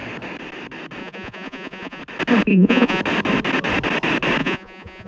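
P-SB7 spirit box sweeping through radio stations: static chopped into even pulses about eight times a second, with a brief snatch of a broadcast voice about two and a half seconds in.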